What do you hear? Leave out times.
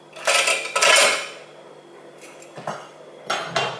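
Vegetable peeler scraping down a raw carrot in a series of short strokes over a wooden chopping board.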